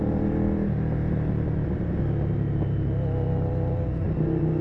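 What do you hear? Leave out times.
V-twin sport motorcycle engine heard from the rider's seat, pulling away and running under way.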